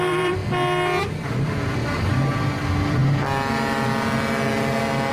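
Truck air horn giving two short blasts, then a longer held chord of several notes from about three and a half seconds in, over the low rumble of diesel truck engines.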